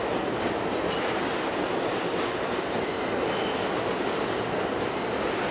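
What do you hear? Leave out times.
R-32 subway train pulling out of an underground station and running past the platform: a steady loud rumble of steel wheels on rail with scattered clicks.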